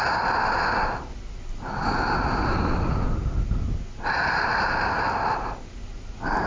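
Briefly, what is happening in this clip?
Slow, soft breaths close to a binaural microphone, heard in the left ear only.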